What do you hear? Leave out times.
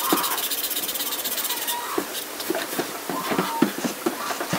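Felt-tip marker rubbing faintly on sketchbook paper in many short back-and-forth strokes as a large dark area is filled in, with brief squeaks of the nib now and then.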